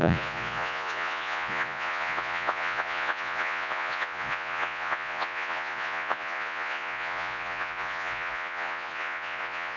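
Audience in a large hall applauding, steady clapping that eases off slightly near the end, with a short laugh just after the start.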